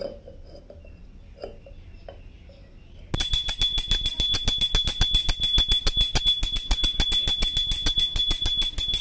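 Small brass puja hand bell rung rapidly and continuously. Quick, even clapper strokes carry a high, steady ringing tone, starting a little over three seconds in. Just before it there is a single sharp knock at the start and a few faint handling sounds.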